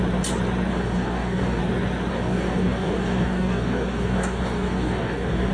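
Steady background hum and hiss, with two faint clicks, one about half a second in and one near the end.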